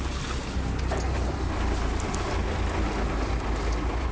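Steady low rumble on board a fishing boat at sea, with wind buffeting the microphone.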